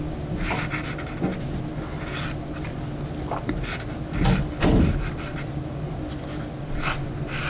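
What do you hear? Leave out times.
A #2 HB graphite pencil scratching on paper in short, repeated strokes, over a faint steady low hum. A single dull thump.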